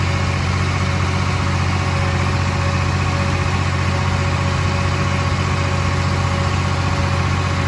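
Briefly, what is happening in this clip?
Farm tractor's diesel engine running at a steady speed, heard close up from the driver's seat; the note holds even with no change in revs.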